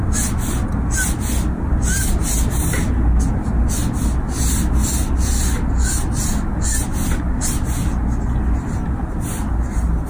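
Copic alcohol marker nib dragged over Bristol paper in short, repeated light strokes, about three a second, over a low steady hum.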